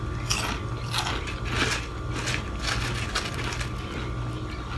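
Sour cream and onion potato chips crunching as a person bites and chews them, a series of short crunches.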